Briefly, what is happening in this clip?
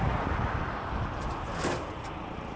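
Road and wind noise of a car driving at expressway speed: a steady low rumble of tyres and wind.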